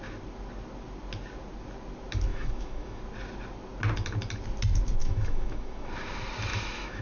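Computer keyboard typing and clicks in short scattered bursts, heaviest about four to five and a half seconds in, followed by a brief soft hiss near the end.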